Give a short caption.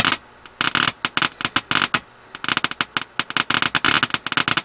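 Crackling and popping static from a Marantz 2500 receiver's AM tuner.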